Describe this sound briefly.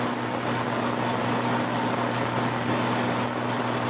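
Piston engine and propeller of a single-engine high-wing light aircraft droning steadily, heard inside the cabin.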